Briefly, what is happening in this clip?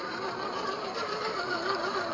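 Whine of a 1/10-scale RC crawler's brushed 540 45T electric motor and gear drivetrain, rising and falling in pitch with the throttle as it climbs.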